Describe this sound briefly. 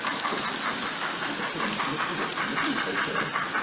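Model trains running on an exhibition layout: a steady running sound with a fast, even ticking, the clicking of small wheels and mechanisms on the track. Background voices murmur behind it.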